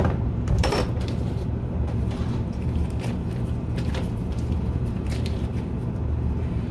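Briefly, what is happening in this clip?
Kitchen handling noises on a counter.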